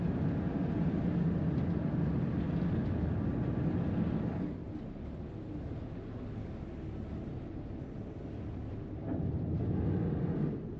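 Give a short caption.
Harbour ferry under way: a steady rumble of its engines and churning wake, overlaid by wind buffeting the microphone in gusts.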